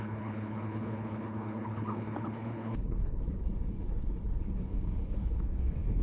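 Car heard from inside its cabin: a steady low engine hum that changes abruptly about two and a half seconds in to a louder, deeper rumble.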